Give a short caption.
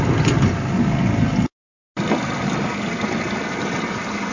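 Boat motor running steadily at trolling speed, with water splashing and lapping at the hull.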